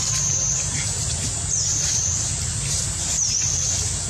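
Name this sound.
insects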